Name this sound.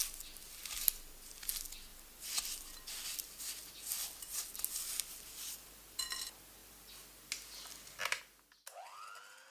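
spatula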